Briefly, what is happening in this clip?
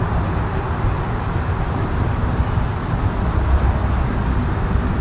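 Steady high-pitched chorus of crickets on a single unbroken tone.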